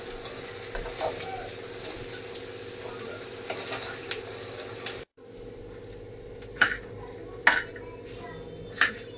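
Chaap pieces deep-frying in a kadai of hot oil, sizzling and crackling as a slotted spoon stirs them. After a cut about halfway, a quieter sizzle of onions and cashews frying, with three sharp clinks of metal against the pan.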